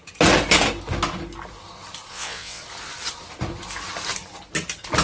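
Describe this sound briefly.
Crockery clinking and clattering in a sink of washing-up water as dishes are washed by hand.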